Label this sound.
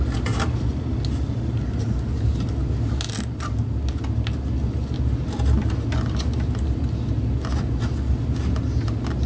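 handling noise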